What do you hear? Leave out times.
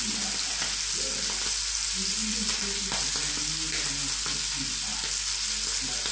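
A cutlet frying in butter in a stainless steel frying pan: a steady sizzle with a few small pops.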